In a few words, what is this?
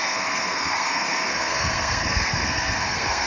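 pond vacuum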